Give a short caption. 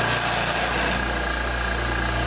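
Two Makita Quiet Series air compressors, the 1 HP 2-gallon MAC210Q and the 1.5 HP 3-gallon MAC320Q, running together as they fill their empty tanks: a steady motor and pump hum.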